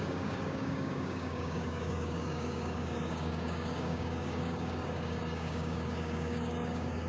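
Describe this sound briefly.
Diesel engines of a Hyundai crawler excavator digging and loading soil and a Mitsubishi Colt Diesel dump truck idling beside it: a steady drone whose pitch sways a little as the excavator works.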